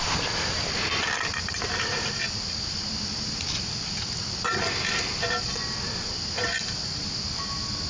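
Steady high chirring of insects, with a few faint scrapes and clicks of a spatula working in a carbon steel pan, around one, four and a half and six and a half seconds in.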